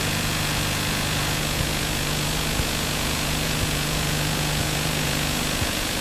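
Steady hiss with a low mains hum and no programme sound: the background noise of an old videotape recording.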